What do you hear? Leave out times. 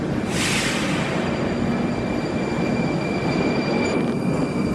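Moscow metro train pulling out of the station, its traction motors whining and rising steadily in pitch as it gathers speed, the noise growing louder.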